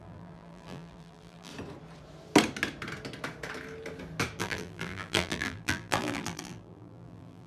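A rapid, irregular run of sharp clicks and knocks, starting about two seconds in and lasting about four seconds, like objects being handled.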